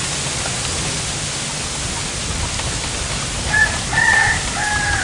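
A rooster crows once, about three and a half seconds in, in three drawn-out segments ending in a falling note, over a steady outdoor background hiss.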